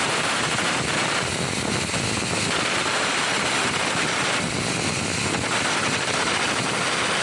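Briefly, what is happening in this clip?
Stick (shielded metal arc) welding: the electrode's arc crackling steadily on a vertical seam in steel plate, easing for a moment now and then.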